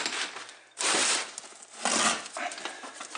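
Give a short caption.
A cardboard box being handled and opened, with crumpled kraft packing paper crinkling, in several short bursts of rustling.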